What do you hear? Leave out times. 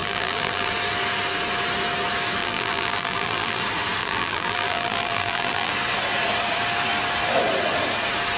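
Vacuum cleaner running steadily.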